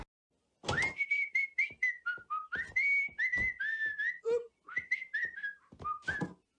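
A person whistling a short tune of quick notes, mostly on one high pitch with a few dips lower, starting about half a second in and stopping just before the end.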